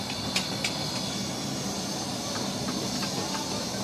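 Gas burner roaring at high flame under a karahi, with the food sizzling in the pan; a metal spatula clinks sharply against the pan twice in the first second.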